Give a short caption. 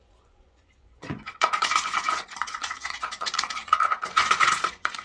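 Hands handling and working toilet cistern mechanism parts.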